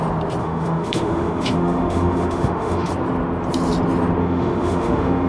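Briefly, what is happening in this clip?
Light clicks and scrapes of digging at a metal-detector signal.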